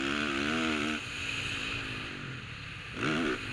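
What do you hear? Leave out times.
Dirt bike engine heard from the rider's helmet camera, revving hard and backing off again and again as the throttle is opened and closed, with about five big surges through the stretch, over a steady rush of wind noise.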